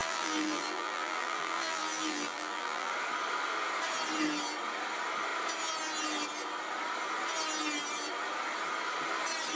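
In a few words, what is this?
power planer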